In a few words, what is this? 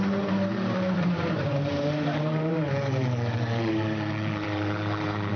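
car engine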